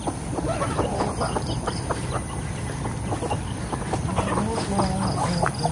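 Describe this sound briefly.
A chicken clucking, a string of short clucks at irregular intervals.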